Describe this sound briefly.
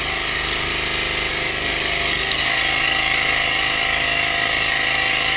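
Briggs & Stratton 6.5 hp petrol engine running steadily, driving a hydraulic log splitter, its note shifting several times as the splitter works.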